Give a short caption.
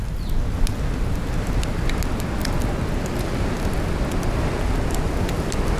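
Wood campfire crackling, with sharp pops at irregular moments over a low, steady rushing noise.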